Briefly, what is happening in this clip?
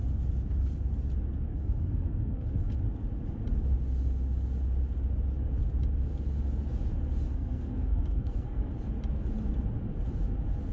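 Car driving along a city road, heard from inside the cabin: a steady low rumble of tyres and engine.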